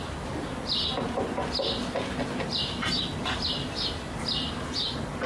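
A bird chirping repeatedly in a steady series of short, high, falling chirps, more than one a second. A few light knocks and clatters sound about a second or two in.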